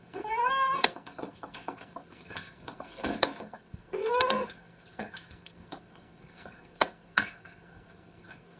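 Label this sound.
cat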